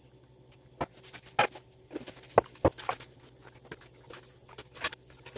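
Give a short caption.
Scattered light clicks and taps of raw sweet potato slices being handled and laid into an air fryer's nonstick basket.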